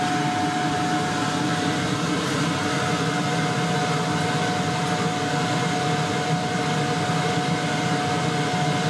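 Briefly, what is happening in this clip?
1990 Johnson 15 hp two-stroke twin outboard running steadily on a swapped-in all-metal carburettor.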